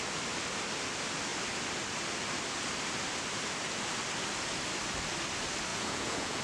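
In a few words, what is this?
stream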